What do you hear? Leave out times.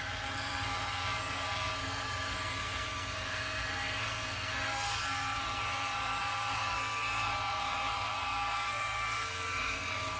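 Electric hair clipper running steadily with a constant motor buzz while cutting hair.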